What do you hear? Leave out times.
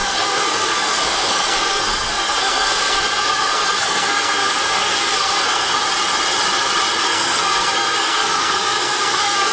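Steam hissing steadily from Southern Railway S15 No. 506, a steam locomotive, with a ringing whistle-like tone in the hiss.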